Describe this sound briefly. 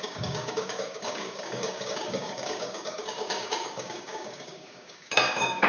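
Wire balloon whisk beating eggs and sugar in a glass mixing bowl: a quick, steady rattle of metal wires scraping and clicking against the glass.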